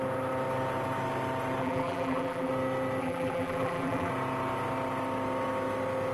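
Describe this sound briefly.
Mori Seiki MH-50 horizontal machining center cutting under flood coolant: a steady whine of several held pitches over the hiss of coolant spray.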